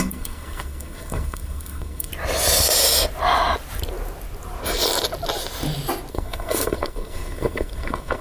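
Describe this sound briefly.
A person eating a big pork momo by hand.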